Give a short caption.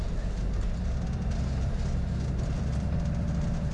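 Bus engine and road noise heard from inside the moving bus: a steady low drone with an even rushing hiss over it.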